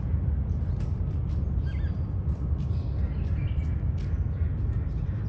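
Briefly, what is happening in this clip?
Small birds chirping and calling, many short high chirps throughout, over a steady low rumble.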